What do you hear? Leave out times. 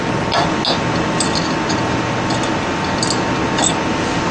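Wire cutters snipping and bending the stiff wire of a makeshift spark gap on an ignitor circuit board.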